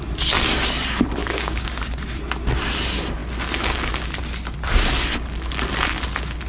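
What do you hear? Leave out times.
Hands crumbling crunchy blocks of dyed gym chalk and pressing into loose chalk powder: irregular soft crunches and powdery crackles, some sharper than others. A faint low hum runs underneath.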